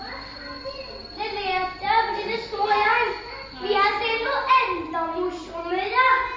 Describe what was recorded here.
Norway, Oslo, reptiles, water, children, binaural